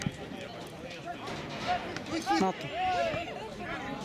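Speech only: short calls and shouts from players and onlookers during play on an outdoor football pitch.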